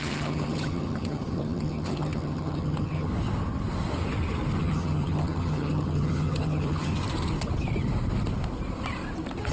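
Steady low rumble of wind on the microphone and water moving against a boat's hull. At the very start a splash from a hooked blacktip shark thrashing at the surface beside the boat dies away.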